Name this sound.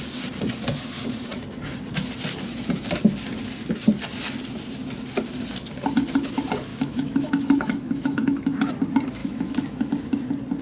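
sink water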